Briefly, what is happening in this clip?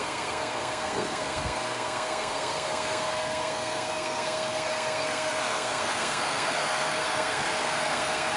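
Shark Navigator Lift-Away upright vacuum switched on.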